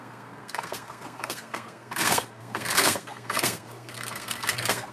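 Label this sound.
sewing machine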